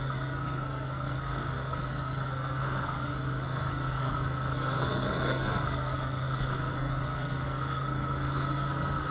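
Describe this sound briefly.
Engine of a moving road vehicle running at a steady speed, with road and wind noise, heard from a camera mounted on the vehicle. It holds one even pitch throughout.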